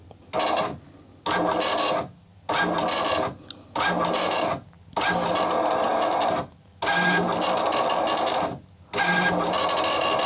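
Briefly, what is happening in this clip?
Commodore MPS 1500C colour dot-matrix printer printing.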